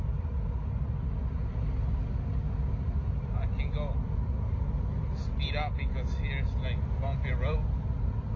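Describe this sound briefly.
Steady low rumble of a VW MK4's 1.9 ALH TDI diesel engine and road noise heard inside the cabin, cruising in a high gear at about 1,900 rpm and 40 mph with the transmission coded for early, economy upshifts.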